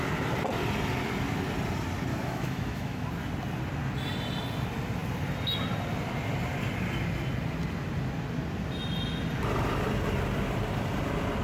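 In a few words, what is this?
traffic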